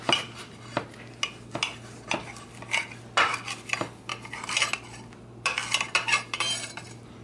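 A large kitchen knife sawing back and forth through a cheeseburger on a pretzel bun, in repeated short strokes, with the blade scraping and knocking on the plate beneath.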